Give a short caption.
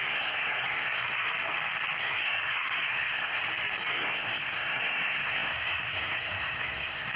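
Sliced onions sizzling in hot mustard oil in an aluminium kadhai.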